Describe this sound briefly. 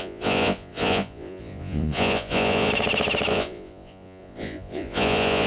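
Airsoft gun firing on full auto.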